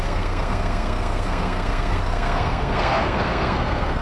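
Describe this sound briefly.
Diesel engine of heavy demolition plant running steadily.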